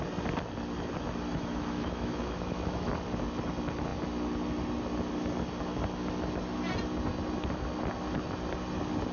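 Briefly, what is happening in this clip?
Yezdi motorcycle engine running at a steady cruise, with wind and road noise over the microphone.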